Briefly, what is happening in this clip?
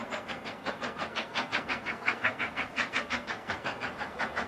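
Steam locomotive approaching with its train, its exhaust beating in a fast, regular rhythm with a hiss of steam. The beats start faint and grow steadily louder as it draws near.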